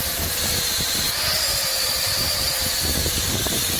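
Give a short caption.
Handheld angle grinder running, its high whine sagging and recovering several times as it is pressed into the steel.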